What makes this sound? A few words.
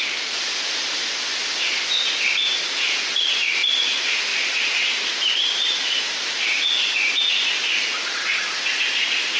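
birds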